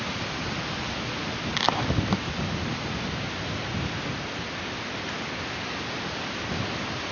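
Steady wind noise buffeting the microphone, with a few brief clicks about two seconds in.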